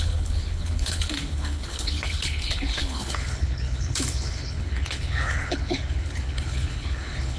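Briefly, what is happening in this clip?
Leaves and branches rustling and cracking as someone climbs through a tree, with scattered sharp clicks over a steady low rumble.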